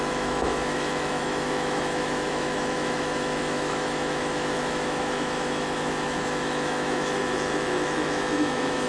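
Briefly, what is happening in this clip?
Aquarium pump humming steadily, with water bubbling in the tank.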